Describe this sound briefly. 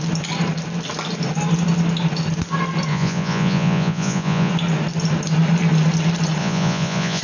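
Egg frying in oil on an iron tawa: a steady crackling sizzle with a low steady hum underneath.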